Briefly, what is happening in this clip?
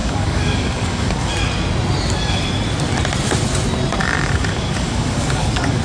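Woodland ambience with scattered short, high chirps.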